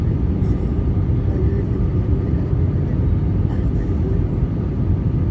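Airbus A320 cabin noise heard from a window seat over the wing: a steady low rumble of the jet engines and airflow in flight, with faint steady tones above it.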